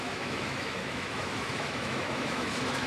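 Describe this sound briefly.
A long coal train of open wagons rolls past with a steady clickety-clack of wheels over rail joints. After a sudden cut, a diesel locomotive approaches and runs past close by.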